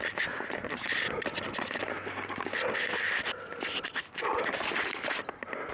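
Cannondale mountain bike rolling fast down a dry dirt trail: tyres crunching on grit and dry leaf litter, with many sharp rattles and knocks from the bike over bumps. The noise drops near the end.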